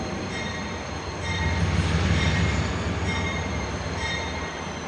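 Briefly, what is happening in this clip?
Diesel freight locomotive's five-chime air horn (a Nathan K5HL on a CSX GE ES40DC) sounding three blasts.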